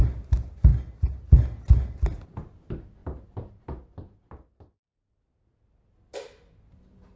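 Footsteps walking away, about three steps a second, fading out over some five seconds. After a short silence comes one sharp fizzing hiss, a beer can being cracked open.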